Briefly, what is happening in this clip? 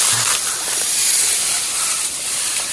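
Steady hissing rush of river water flowing.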